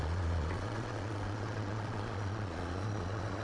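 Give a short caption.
Heavy diesel engine of an off-road trial truck working under load as it crawls over dirt mounds.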